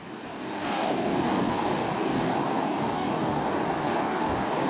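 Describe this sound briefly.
Ocean surf breaking on a sandy beach.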